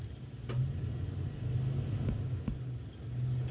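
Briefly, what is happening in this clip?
Toyota FJ Cruiser's 4.0-litre V6 engine running at low revs as the truck crawls over rocks, its note swelling and easing as the throttle is worked. A few sharp clicks and knocks of the tyres on rock and gravel come through it.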